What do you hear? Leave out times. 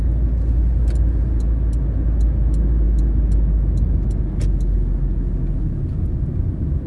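Road noise heard from inside a moving car.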